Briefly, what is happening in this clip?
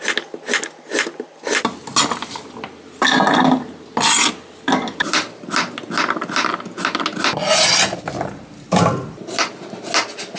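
Cooking sounds: metal utensils clinking and scraping on cookware in many quick, irregular strokes.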